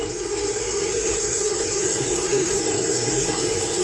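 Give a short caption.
FT250 quadcopter's brushless motors and propellers whining at a near-constant throttle, several steady tones with a hiss over them, heard through the onboard GoPro.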